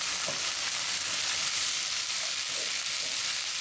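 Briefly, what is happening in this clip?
Long beans stir-frying in a hot pan: a steady sizzle, with a wooden spatula scraping and knocking against the pan as the beans are turned.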